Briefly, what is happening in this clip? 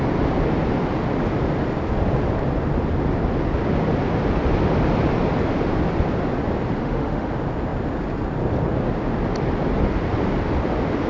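Steady wind rush over an RC plane's onboard camera microphone in flight.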